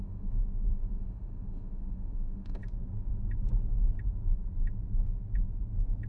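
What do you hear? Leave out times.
Steady low road and tyre rumble heard inside the cabin of a Tesla Model S driving at low speed, with no engine note.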